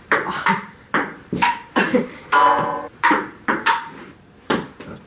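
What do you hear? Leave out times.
Table tennis rally.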